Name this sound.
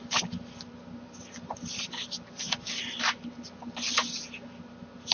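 paper pages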